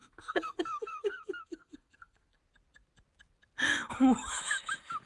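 Computer keyboard typing, quick even clicks, broken by a loud sudden burst at the start and a run of short laughing voice sounds, then a second loud burst of voice with laughing about a second and a half before the end.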